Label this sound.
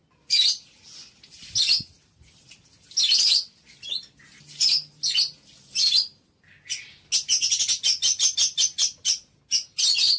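lovebird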